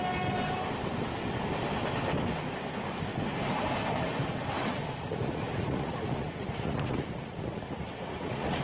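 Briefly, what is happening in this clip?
Deccan Queen Express running on the rails, a steady rumble with the wheels clacking over rail joints.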